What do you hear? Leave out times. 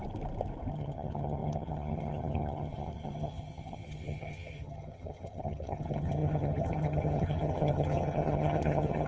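Scuba diver's regulator breathing heard underwater through a GoPro housing.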